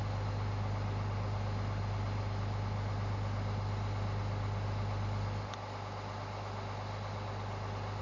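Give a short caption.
Heavy engine running steadily with a loud low drone.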